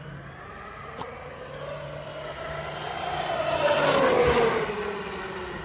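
Traxxas E-Revo 2.0 electric RC monster truck speeding past on asphalt. Its motor and drivetrain whine climbs in pitch and gets louder as it approaches, is loudest a little past four seconds in, then drops in pitch and fades as it runs away.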